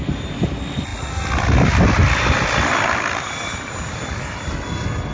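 Radio-controlled model helicopter flying past: a steady rotor and motor whir that swells about a second in, then eases as it moves away.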